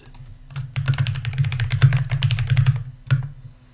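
Typing on a computer keyboard: a quick run of keystrokes lasting about two seconds, starting about a second in, then a single keystroke after a short pause.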